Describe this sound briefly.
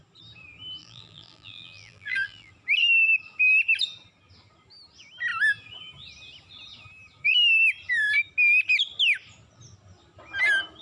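Oriental magpie-robin singing.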